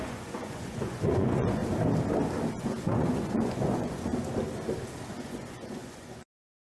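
Thunderstorm: steady rain with two heavy rolls of thunder, about a second in and again about two and a half seconds in, then cut off suddenly near the end.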